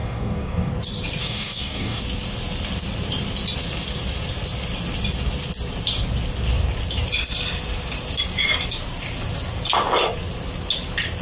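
Egg-battered eggplant pieces sizzling in hot cooking oil in a wok. The sizzle starts suddenly about half a second in as the pieces go into the oil, and keeps going with scattered pops and crackles.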